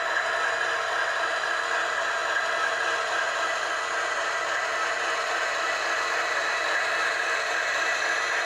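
H0-scale model diesel locomotive's sound decoder playing a steady diesel engine running sound through the model's small loudspeaker.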